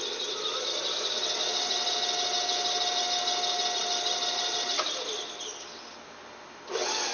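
Welding positioner's electric motor and gear drive running with a steady whine as the faceplate turns. About five seconds in it clicks off and winds down, then about two seconds later it starts up again abruptly and runs on.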